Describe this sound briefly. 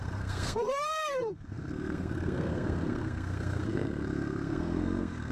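Dirt bike engine running steadily while being ridden.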